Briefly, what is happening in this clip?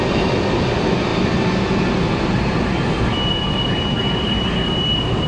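LRT-1 4th-generation light rail train (13000 class) running slowly past on elevated track: a steady rumble of wheels on rail and running gear.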